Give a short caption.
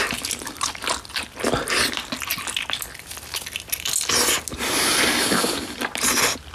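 Close-miked biting, tearing and chewing of marinated grilled beef short ribs (LA galbi) as the meat is pulled off the bone with the teeth: quick, irregular crunchy clicks.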